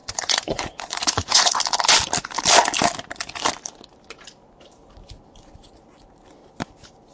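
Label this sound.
card pack wrapper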